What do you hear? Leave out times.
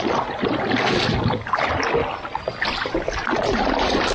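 Kayak paddle strokes splashing and dripping in river water at an uneven pace, taken one-handed.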